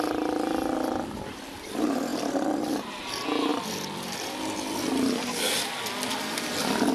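A colony of South American sea lions calling: a long pitched call at the start, then shorter calls repeating every second or two.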